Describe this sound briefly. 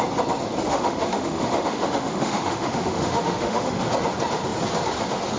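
Freight train of BCNA covered wagons behind a WAG9 electric locomotive passing close by at speed. The wagon wheels make a steady, loud rumble and clickety-clack over the rail joints.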